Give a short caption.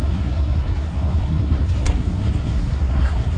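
Steady low rumble of wind buffeting the microphone and a boat riding a choppy sea.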